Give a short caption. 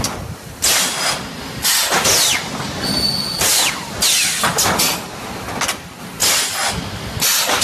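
3D wire mesh panel welding machine running: a rapid, uneven series of loud clanks and air hisses from its pneumatic cylinders and welding heads.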